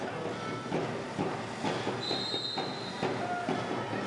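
Crowd noise and voices echoing in an indoor pool hall during a water polo match, with a single short, shrill whistle blast, most likely the referee's, a little over two seconds in.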